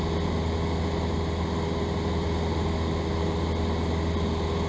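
Cessna 172's piston engine and propeller droning steadily in flight, heard from inside the cabin as an even low hum.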